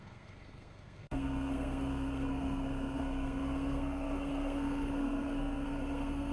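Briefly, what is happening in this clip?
Truck diesel engine idling.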